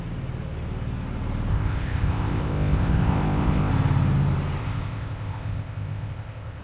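A motor vehicle passing by: a low engine hum swells to its loudest about three to four seconds in, then fades away.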